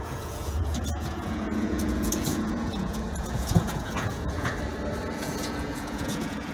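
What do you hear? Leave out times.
Two border collie puppies play-fighting: low puppy growls and grunts, with claws and paws clicking and scrabbling on wooden deck boards.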